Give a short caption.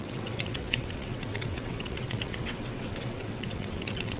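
Typing on a computer keyboard.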